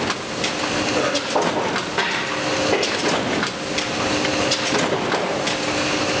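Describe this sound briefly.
Print-shop machinery running.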